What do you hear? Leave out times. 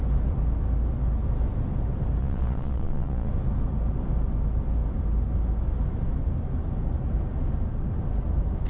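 Steady engine and road drone inside the cab of a DAF truck cruising at speed.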